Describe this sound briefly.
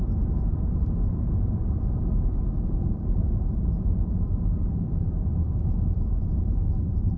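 Car driving on city streets: a steady low rumble of engine and tyre noise.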